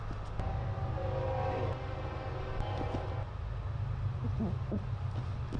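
Grappling on a gym mat: a single sharp thump about halfway through, over a steady low hum and a drawn-out voice.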